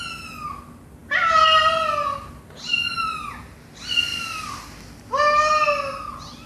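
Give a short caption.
Kittens and their mother cat meowing back and forth.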